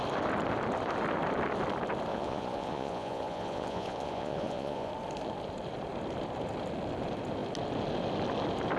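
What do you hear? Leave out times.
Wind noise on the microphone of a camera carried on a moving bicycle, a steady rush with tyre rumble, broken by a few short knocks and rattles from bumps in the path.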